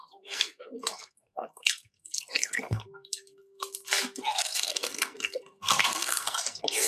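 Close-up mukbang eating sounds: a quick run of crunching bites and chewing of crispy food, the crunches coming irregularly and densest in the second half.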